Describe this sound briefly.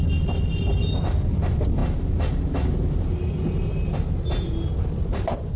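Light metallic clicks and taps as a gearbox main shaft and its synchronizer hub are handled.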